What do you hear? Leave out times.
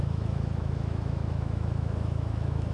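Twin Suzuki 250 outboard motors running steadily under way, a low engine drone, with the hull splashing through choppy waves.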